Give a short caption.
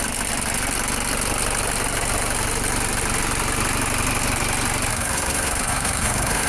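1985 Mercedes-Benz 190D 2.2's four-cylinder diesel engine (OM601) idling steadily with the bonnet open, which the owner considers running nicely at 305,000 miles.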